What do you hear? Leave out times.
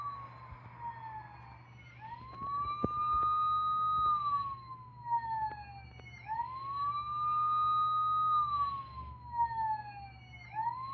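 An ambulance siren wailing: each cycle rises quickly, holds.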